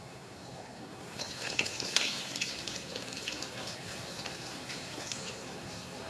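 A puri deep-frying in hot oil in a pan. The sizzling turns into a busy crackle with sharp pops about a second in, as the puri is turned over, then settles into a steadier sizzle.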